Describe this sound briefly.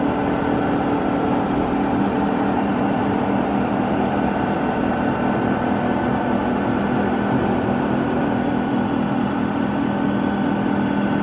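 1995 Soraluce Soramill bed milling machine running under power: a steady machine hum with several whining tones that hold pitch.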